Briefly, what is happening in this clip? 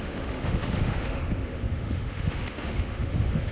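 Wind buffeting the microphone over a steady low rumble while riding a mountain bike.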